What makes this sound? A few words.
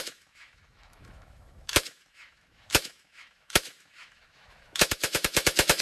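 submachine gun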